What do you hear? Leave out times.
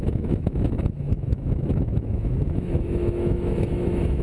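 Mazda MX-5's four-cylinder engine heard from inside the cabin on track, its note climbing in pitch in three long pulls and falling back between them. Heavy wind and road rumble lie under it throughout.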